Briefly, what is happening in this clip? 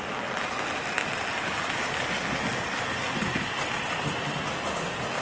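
HO scale model train running past on its track: a steady rattling hiss from the coaches' wheels rolling on the rails, with a few small clicks scattered through.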